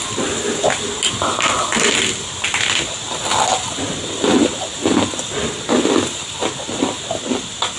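Chewing crunchy bhujia (fried gram-flour noodles), an irregular run of crackles and crunches, with fingers picking through the pile on the plate.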